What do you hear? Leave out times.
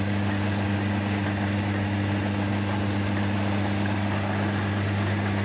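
Atta chakki (stone flour mill) running and grinding, a loud steady machine hum.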